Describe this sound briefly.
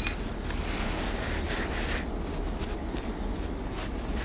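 Small fishing hook being sharpened with a small flat file.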